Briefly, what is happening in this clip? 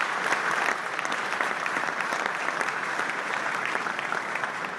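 Audience applauding.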